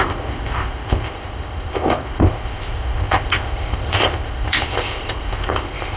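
Scattered light clicks and knocks from things being handled, about nine at irregular intervals, over a faint steady low hum.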